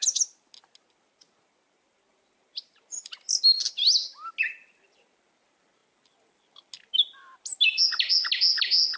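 Songbirds chirping in short, high phrases separated by stretches of quiet; near the end, a run of about five quick repeated notes, roughly three a second.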